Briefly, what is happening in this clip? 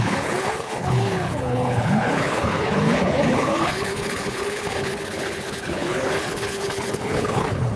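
Drift cars sliding sideways through a corner, their engines revving up and down in quick rising and falling sweeps over a continuous hiss of tyres skidding.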